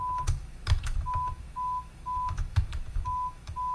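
Short 1000 Hz pure-tone beeps from an audiometer simulator presenting its pulsed stimulus, in sets of three about half a second apart. Sharp mouse clicks fall between the sets as the masker level is stepped up.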